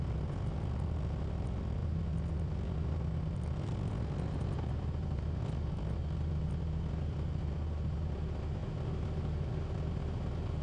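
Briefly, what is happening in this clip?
Small tractor's engine running steadily under load while plowing snow, a low, even drone.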